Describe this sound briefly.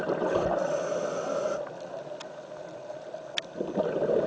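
Scuba diver breathing through a regulator underwater.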